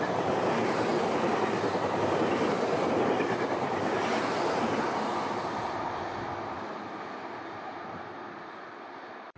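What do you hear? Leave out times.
Electric trains passing at close range: a loud rush of wheel and rail noise that swells and fades away.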